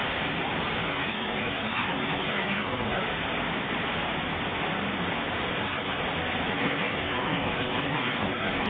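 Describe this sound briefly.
Many Stoll computerized flat knitting machines running at once: a loud, steady mechanical din.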